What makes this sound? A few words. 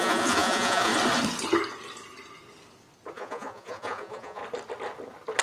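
sink tap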